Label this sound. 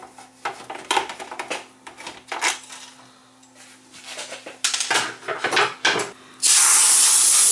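air blow gun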